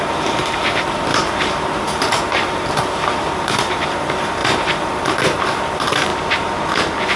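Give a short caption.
Scattered light clicks and taps, irregularly spaced, as the stiff paper-backed diamond painting canvas is handled and shifted on the work surface.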